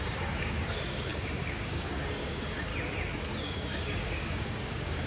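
Forest ambience: a steady high insect drone over a low steady rumble, with a few short scattered chirps.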